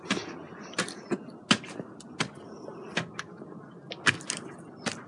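Footsteps climbing wooden steps: a sharp tap about every three-quarters of a second, with a quick cluster of taps about four seconds in.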